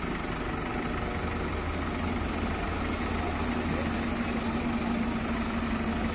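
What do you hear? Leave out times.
Diesel engines of a Hyundai tracked excavator and a tractor running steadily.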